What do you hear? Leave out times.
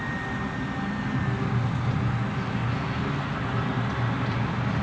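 HobbyZone Apprentice STOL S ultra-micro RC airplane's small electric motor and propeller whining in flight, the pitch rising and falling several times as it moves about, over steady low outdoor background noise.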